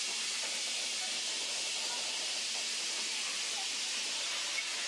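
Steady hiss of steam escaping from a British Railways green steam locomotive close by.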